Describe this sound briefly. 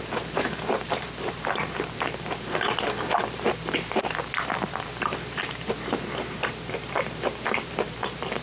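Close-miked chewing of soft, chewy bread.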